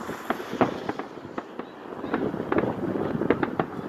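Aerial fireworks going off: a rapid, irregular run of sharp pops and bangs.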